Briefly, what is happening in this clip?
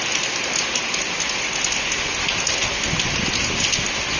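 Heavy rain falling on banana leaves: a steady hiss dotted with crisp drop ticks.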